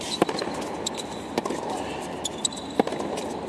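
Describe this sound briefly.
A tennis rally on a hard court.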